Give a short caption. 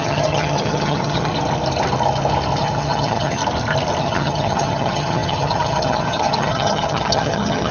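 Used engine oil draining from the Suzuki Alto's oil pan into a metal drain tray: a steady splashing trickle.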